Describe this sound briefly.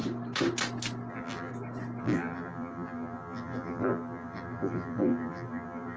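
Scattered clicks and knocks of paint tubes and supplies being handled.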